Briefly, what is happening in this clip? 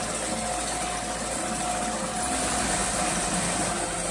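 Tractor engine running steadily under load as it pulls a mini round baler that is picking up and baling straw.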